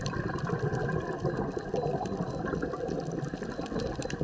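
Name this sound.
diver breathing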